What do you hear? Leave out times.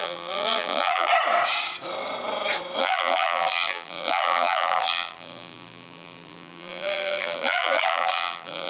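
Dogs barking and growling in repeated bursts: a dog barking in a video played through computer speakers, with a rat terrier barking back at the screen.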